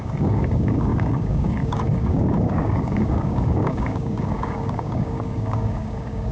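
Mountain bike rolling over loose gravel, the tyres crunching and the bike rattling with many small clicks and knocks, with wind buffeting a helmet camera's microphone.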